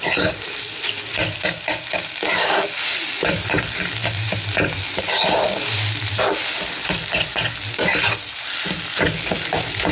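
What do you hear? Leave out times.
Metal spatula scraping and knocking against a nonstick kadai as mashed potato is stirred into a frying vegetable paratha filling. There are irregular scrapes and taps over a steady frying hiss.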